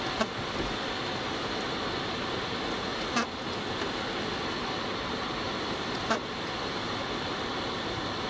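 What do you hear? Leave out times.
Steady in-car noise from a car on a snowy road.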